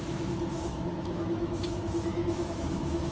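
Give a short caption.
Body-shop background noise: a steady machine hum under intermittent bursts of hissing that start and stop several times.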